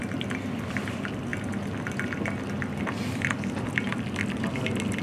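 Hot water running from the tap of a tea urn into a copper jug: a steady pouring stream with many small splashing ticks.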